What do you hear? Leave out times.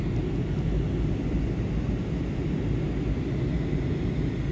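Airliner cabin noise in descent: a steady, even roar of engines and airflow heard from a window seat, heaviest in the low end, with a faint high whine.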